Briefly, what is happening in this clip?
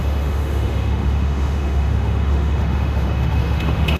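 City street traffic.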